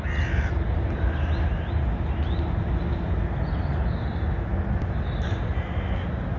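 A crow cawing, loudest about half a second in, with a few short higher bird chirps scattered through, over a steady low rumble of wind on the microphone.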